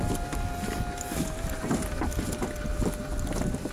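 Footsteps on a floating pontoon dock, about two a second, with wind on the microphone. A steady high hum runs underneath and drops slightly in pitch about a second in.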